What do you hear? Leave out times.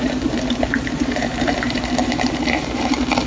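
Hot water poured in a thin stream from a kettle into a ceramic mug through a stainless-steel infuser basket of loose tea leaves: a faint trickling and pattering whose pitch rises steadily as the mug fills.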